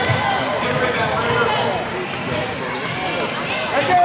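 Gym sound during a youth basketball game: many voices chattering and calling out, with a laugh at the start, and a basketball bouncing on the hardwood floor.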